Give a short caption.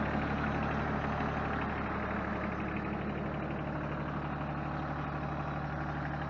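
Ford New Holland 1630 tractor's three-cylinder diesel engine idling steadily.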